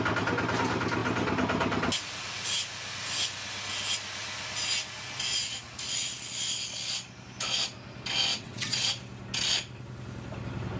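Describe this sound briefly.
A steady machine hum under loud hissing noise while a heavy disc-plough steel blade is worked in a water trough.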